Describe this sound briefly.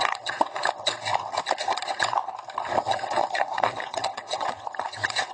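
Mountain bike descending a rough dirt downhill trail: a continuous dense clatter and rattle of the bike and its parts over the bumpy ground, with tyre and wind noise.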